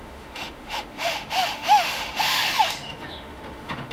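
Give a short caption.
Hand-tool work on car door panels.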